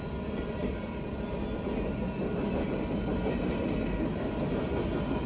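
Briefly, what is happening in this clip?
Loaded coal cars of a Union Pacific freight train rolling steadily past a grade crossing, their steel wheels running continuously on the rails.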